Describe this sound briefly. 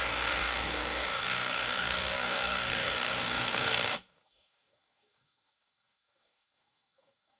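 Cordless impact driver running in long, steady bursts into the wooden frame.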